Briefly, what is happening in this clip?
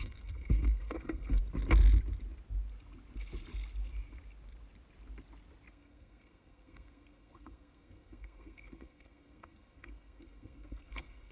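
Water sloshing and splashing against a kayak hull with irregular sharp knocks and thumps, a handful of them loud, while a gaffed wahoo is worked alongside and hauled up against the kayak.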